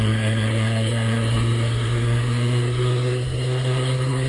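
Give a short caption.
Motorcycle engine running under throttle.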